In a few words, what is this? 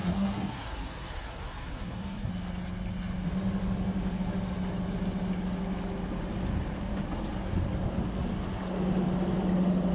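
boat motor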